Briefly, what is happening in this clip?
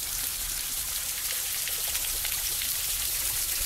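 Light rain pattering: a soft, steady hiss full of tiny drop ticks, with a faint low hum underneath.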